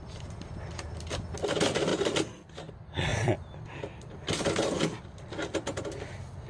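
A metal door mail slot flap clacks repeatedly and paper envelopes rustle as letters are pushed into the slot and shoved back out from inside.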